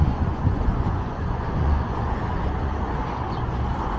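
Steady street traffic noise: the continuous rumble and hiss of cars passing on a nearby road.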